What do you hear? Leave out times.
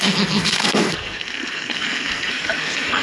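Water sloshing and splashing in a plastic tub as it is scrubbed out by hand.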